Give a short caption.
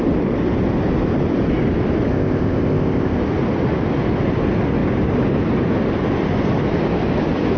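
Steady rush of ocean surf washing through the shallows, with wind rumbling on the microphone.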